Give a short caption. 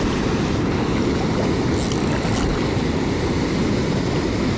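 Wind buffeting the microphone over the steady rush of flowing river water, with a few faint ticks.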